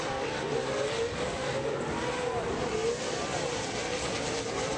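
A pack of off-road race trucks running at race speed on a dirt track. The loud engine note wavers up and down as the drivers rev and lift, over a steady rush of noise.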